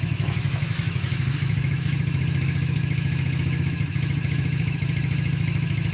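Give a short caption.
ATV engine running with a fast, even firing pulse.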